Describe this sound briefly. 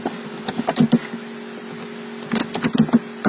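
Computer keyboard typing: short runs of keystrokes with pauses between them, over a faint steady hum.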